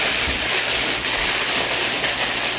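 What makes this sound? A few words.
wrapping paper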